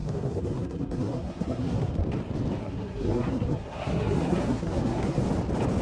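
Storm gusts buffeting the microphone: a loud, fluttering wind roar, gusting harder about four seconds in.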